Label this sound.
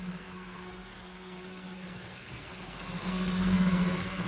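model train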